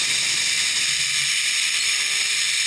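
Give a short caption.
DMG Mori NVX5100 vertical machining centre milling a metal part: a steady high hiss from the spindle and the cut, over a low hum that swells and fades.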